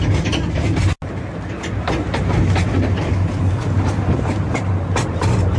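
Steam train running: a steady low rumble with frequent irregular clicks and knocks. The sound cuts out completely for an instant about a second in.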